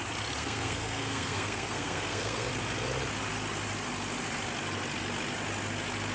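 Tractor diesel engine running loud and steady, its note shifting a little about three seconds in.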